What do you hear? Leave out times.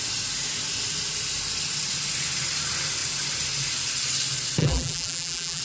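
Kitchen tap running into a stainless steel sink while pasta and its cooking water are poured from a pot into a plastic colander: a steady rush of water.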